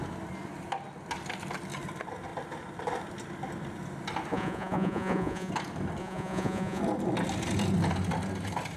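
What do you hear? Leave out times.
Liebherr R954C high-reach demolition excavator: its diesel engine runs loudly and steadily.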